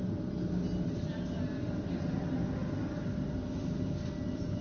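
HTM GTL8 articulated tram heard from inside as it runs along the track: a steady low rumble with a constant tone above it.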